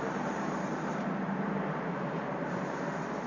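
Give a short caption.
Aerosol spray-paint can hissing in two bursts.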